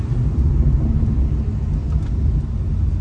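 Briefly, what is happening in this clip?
Maserati GranTurismo's V8 engine driving along over a low road rumble.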